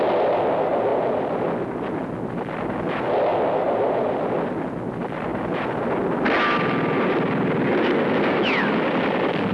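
A continuous battle din of artillery fire and explosions, swelling and easing in waves, with a short high whistle falling in pitch near the end.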